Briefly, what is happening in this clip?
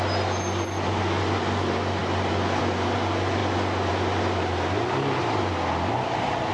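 Ferrari Testarossa-series flat-twelve engine running at low revs as the car creeps along in traffic: a steady low drone.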